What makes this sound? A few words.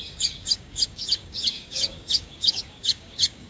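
bird chicks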